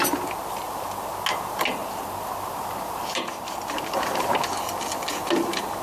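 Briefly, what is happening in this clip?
Ratchet wrench clicking in quick runs as the 18 mm bolts of a tractor's battery bracket are undone, with scattered sharp metal clinks and knocks in between.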